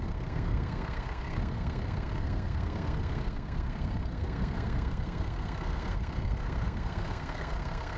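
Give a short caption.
Vintage Massey Ferguson tractor engine running steadily under load, pulling a mounted plough through grassland.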